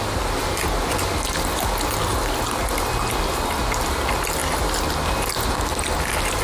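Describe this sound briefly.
Eating crispy dried fish by hand: scattered crunches and crackles as the fish is broken apart and chewed, over a steady low hum.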